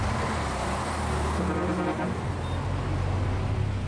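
Road traffic: a motor vehicle's engine running close by, with a surge of road noise in the first couple of seconds as traffic passes.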